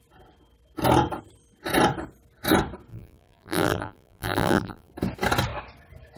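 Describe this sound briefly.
Large tailor's shears cutting through trouser cloth along a chalk line.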